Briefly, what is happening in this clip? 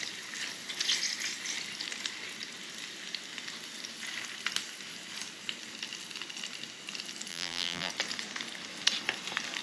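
An egg sizzling and crackling in hot oil in a small non-stick camping pan over a canister gas stove, with a wooden spatula scraping and tapping against the pan.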